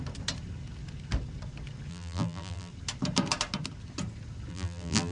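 Irregular light taps and clicks, a few close together about halfway through, over a low steady hum.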